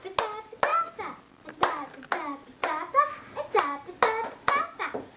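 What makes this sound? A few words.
hand clapping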